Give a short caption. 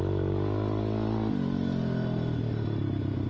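MRF 140 RC-Z pit bike's single-cylinder four-stroke engine under way, its revs climbing and dropping again and again as the throttle is opened and closed.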